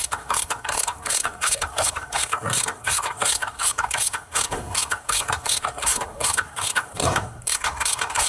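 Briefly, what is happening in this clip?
Hand socket ratchet clicking in fast, even runs as it turns a fastener on a new truck upper control arm, with two short pauses.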